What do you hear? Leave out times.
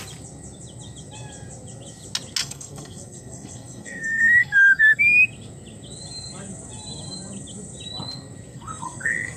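White-rumped shama calling in short bursts of swooping whistled notes, a handful of phrases with pauses between, with a few sharp clicks among them. The uploader presents it as a female's breeding call to a male.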